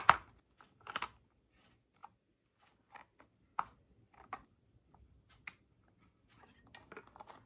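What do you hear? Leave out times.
Hard plastic toy car bodies being handled, turned over and set down on a table.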